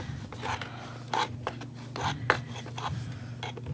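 Cotton wool being pushed and stuffed into an empty plastic water bottle: irregular scratchy rubbing and rustling strokes, the sharpest about two and a half seconds in.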